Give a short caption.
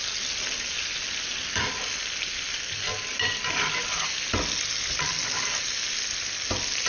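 Butter and sage sizzling around pancetta-wrapped monkfish fillets frying in a pan, while a spoon bastes the fish with the hot butter, clinking against the pan several times.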